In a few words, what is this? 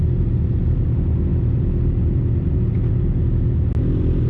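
motorcycle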